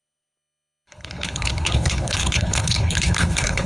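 Aerosol spray paint cans being shaken, the mixing balls inside rattling in quick, irregular clicks over a low rumble; the sound starts abruptly about half a second in.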